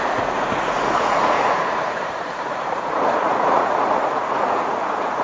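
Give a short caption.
Torrential rain pouring, with cars driving through it on a wet road.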